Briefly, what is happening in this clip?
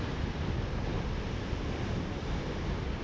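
Ocean surf breaking and washing over rocks in a steady rush, with wind buffeting the microphone.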